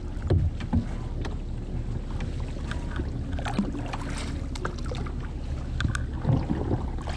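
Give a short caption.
Kayak paddle strokes splashing in the water, with water lapping along the hull and scattered clicks.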